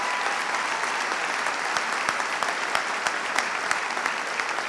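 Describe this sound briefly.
Audience applauding: a steady stretch of many hands clapping, with single sharp claps standing out.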